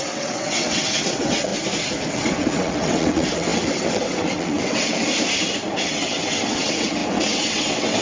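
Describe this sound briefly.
Electric suburban train running, heard from inside the carriage.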